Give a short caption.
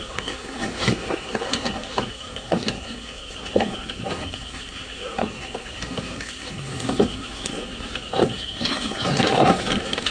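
Scattered irregular knocks and clicks of people handling gear and moving about, over a steady high-pitched whine.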